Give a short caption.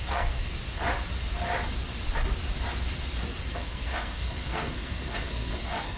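Aerosol can of Bel-Ray chain lubricant spraying in a steady hiss onto a motorcycle drive chain as the rear wheel is turned by hand.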